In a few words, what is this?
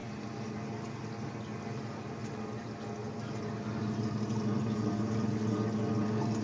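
draining liquid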